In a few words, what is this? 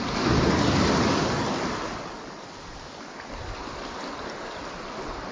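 sea waves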